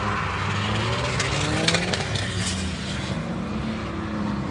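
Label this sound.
drift car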